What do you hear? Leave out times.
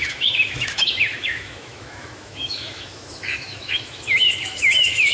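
Birds singing.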